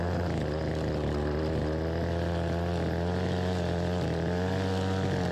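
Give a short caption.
Echo SRM-225 string trimmer's two-stroke engine running at full throttle while trimming grass.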